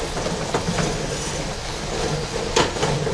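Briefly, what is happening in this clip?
Sewer inspection camera's push cable being hauled back out of the line: a steady rumbling, rubbing noise with a few sharp clicks and knocks scattered through it.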